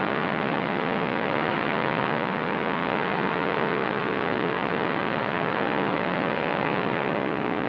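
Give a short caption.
Airboat engine and propeller running steadily.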